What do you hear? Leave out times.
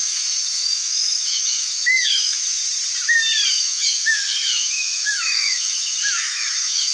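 Insect chorus.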